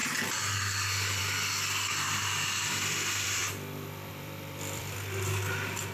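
Straight-knife cloth cutting machine running with a steady motor hum; for about the first three seconds its up-and-down blade cuts through a thick stack of fabric layers with a loud rasping noise that stops abruptly, leaving the motor running on its own.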